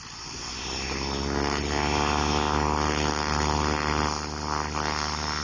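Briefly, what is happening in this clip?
Cessna single-engine propeller plane at full takeoff power.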